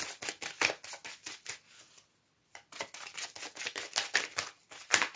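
Tarot cards being shuffled by hand: a fast run of soft card clicks, about seven a second, in two bouts with a short pause about one and a half seconds in.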